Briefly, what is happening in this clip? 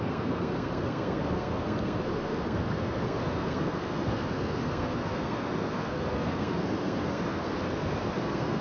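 Mountain stream rushing over rocks.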